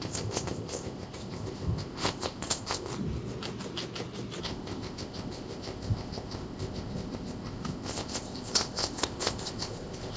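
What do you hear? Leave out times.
Guinea pig crunching a piece of green bell pepper.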